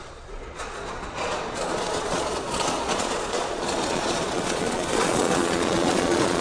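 Aluminium screed rule dragged through wet tile-adhesive mortar on a floor, a rough scraping that grows louder about five seconds in.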